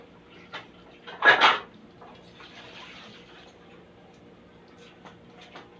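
Kitchen clatter of dishes and utensils being handled and set down, with one loud clatter about one and a half seconds in and lighter knocks and clicks around it.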